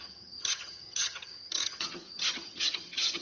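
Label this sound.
ratchet wrench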